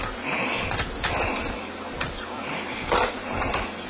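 Irregular small plastic clicks and light rustling as a Logitech G602 wireless mouse is handled, about six clicks with the sharpest one about three seconds in.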